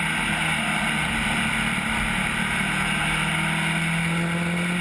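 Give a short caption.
SK Lite modified race car engine, heard from inside the cockpit at racing speed.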